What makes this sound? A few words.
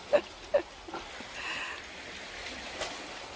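voice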